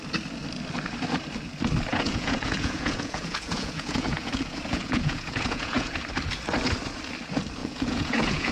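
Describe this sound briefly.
Mountain bike rolling down a steep singletrack, its tyres crunching over stones and dirt, with frequent sharp knocks and clatter as the bike rattles over bumps.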